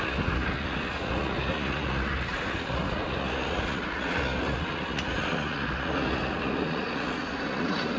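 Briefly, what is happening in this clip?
Steady wind noise on the microphone mixed with the rolling rumble of knobbly Michelin Wild Enduro mountain-bike tyres on tarmac.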